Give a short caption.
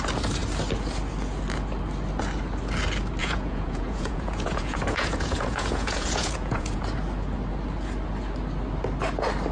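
Paper and cardboard packaging rustling and crinkling as a boxed mechanical keyboard is unpacked by hand, with scattered light taps and a few sharper clicks standing out.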